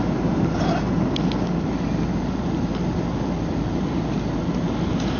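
A car engine idling close by, a steady low rumble with a few faint clicks.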